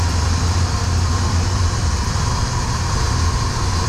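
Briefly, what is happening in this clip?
Stock BMW E36 Compact lapping a race track, heard from inside the car: a loud, steady low drone of engine, road and wind noise. The engine note rises and falls faintly in places.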